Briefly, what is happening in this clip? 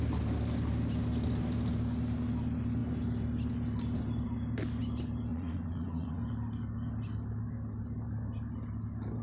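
A motor vehicle's engine running steadily with a low hum.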